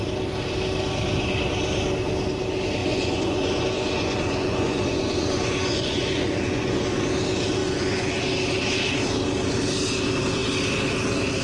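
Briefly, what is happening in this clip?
Freight cars rolling past, wheels clacking over rail joints, with a few steady high tones.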